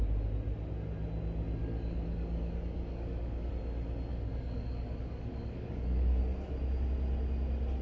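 Mercedes-Benz M904 four-cylinder turbo-diesel running steadily, driving an Allison 2000-series automatic transmission with the drive wheels lifted off the ground during a shift-adapt test run. A faint high whine climbs slowly in pitch throughout, and the low engine sound swells briefly about six seconds in.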